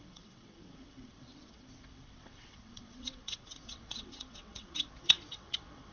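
A quick run of light clicks and ticks, about fifteen over three seconds and starting about halfway through, as a binocular neck strap is threaded through the strap lug on the binocular body. One click near the end is louder than the rest.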